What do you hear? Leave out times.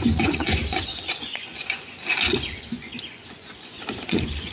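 Scattered knocks and scrapes of a wooden plank and tools being handled under a pallet.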